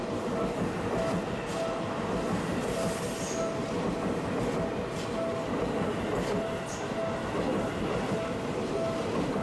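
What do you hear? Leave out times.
Seibu Railway electric commuter train passing close over a level crossing, its wheels clattering on the rails with a few short high squeals, while the crossing's warning bell keeps ringing in a steady repeating ding.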